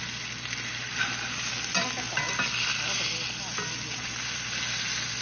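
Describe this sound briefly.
Swordfish steak frying in hot oil in a cast-iron skillet: a steady sizzling hiss with scattered pops of spitting oil.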